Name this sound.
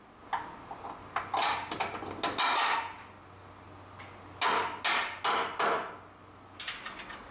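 hammer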